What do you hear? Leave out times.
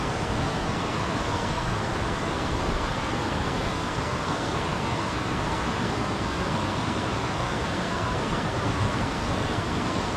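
Steady, even rushing noise with no breaks or gusts.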